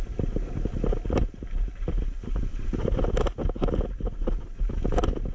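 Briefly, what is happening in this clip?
Low rumble with frequent jolts and rattles from an e-bike being ridden over a rough dirt and rock track, with wind on the microphone.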